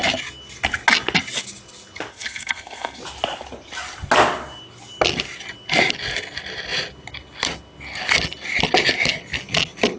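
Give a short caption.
Handling noise from a camera and its flexible-leg tripod being repositioned by hand close to the microphone: irregular clicks, knocks and scrapes.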